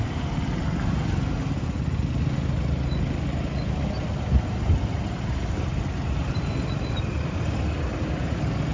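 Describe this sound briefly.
Engines of trucks and buses idling and creeping in a traffic jam, a steady low rumble with a few short louder peaks.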